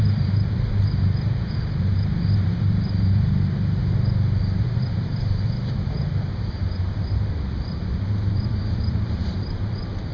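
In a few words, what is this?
insect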